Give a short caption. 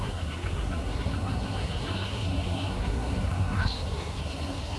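Wild birds calling in the early-morning woods.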